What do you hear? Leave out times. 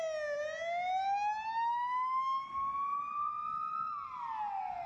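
Ambulance siren in a wail.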